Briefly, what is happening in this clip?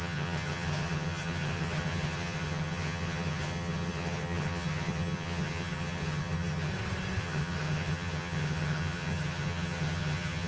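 Hopper cars of a CSX freight train rolling past close by: a steady rumble of wheels on the rails, with a faint steady high ring above it.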